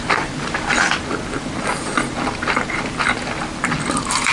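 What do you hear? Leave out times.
A person biting into and chewing crispy fried chicken (karaage) close to the microphone.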